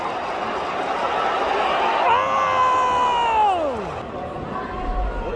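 Arena crowd cheering, then about two seconds in one loud, close screamed yell that holds its pitch for over a second and then drops away.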